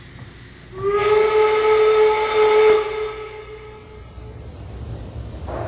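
A steam whistle blows once, starting about half a second in: a single steady pitched blast with a hiss of steam, sliding up slightly as it starts and then fading away over a few seconds.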